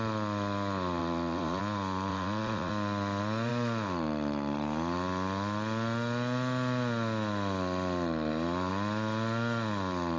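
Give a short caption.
A circa-1980 Kioritz Echo CS-315 chainsaw, with a 30.1 cc two-stroke engine, cutting through a log.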